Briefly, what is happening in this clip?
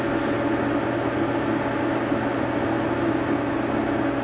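Brown & Sharpe milling machine's vertical-head spindle running steadily at about 350 RPM, a constant hum with a whine, as its freshly adjusted, grease-lubricated Timken spindle bearings are run in.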